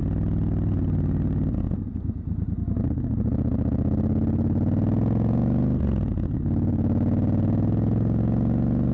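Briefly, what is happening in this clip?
Triumph Scrambler 1200 XC's 1200 cc parallel-twin engine, raw exhaust and engine sound from the rider's seat, running at low speed.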